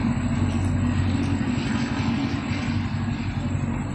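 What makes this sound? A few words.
motor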